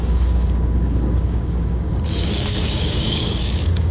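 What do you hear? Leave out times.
Wind buffeting the microphone over a steady low rumble on a sportfishing boat at sea.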